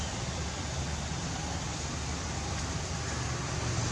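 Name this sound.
vehicle engine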